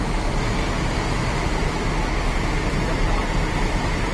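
Large coach's engine running steadily at low speed as it pulls into a bay, over a constant low rumble of traffic noise.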